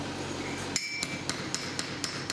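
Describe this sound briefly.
Blacksmith's hammer striking hot iron on an anvil in a fast, even run of blows, each with a short metallic ring. A steady rushing noise runs underneath, and a few abrupt breaks interrupt the hammering.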